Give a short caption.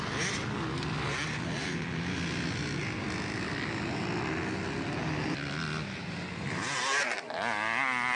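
Several motocross dirt bike engines running as the bikes ride around a dirt track, their revs rising and falling.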